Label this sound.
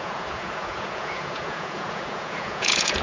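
owl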